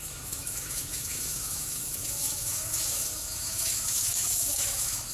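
Water running from an outdoor tap and splashing, louder about three and a half seconds in and easing off near the end.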